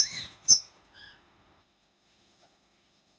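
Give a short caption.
Red-rumped parrot calling.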